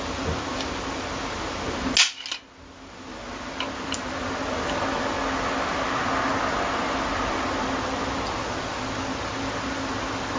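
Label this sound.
pistol dry fire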